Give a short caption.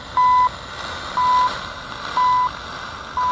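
CHU Canada time signal received on 3330 kHz shortwave through a Yewrich YR-RU8 portable radio's speaker.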